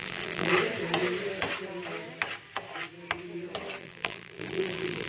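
Egg and potato mixture sizzling in a non-stick frying pan while a spatula stirs it, with a series of sharp taps and scrapes as the spatula strikes the pan between one and four and a half seconds in.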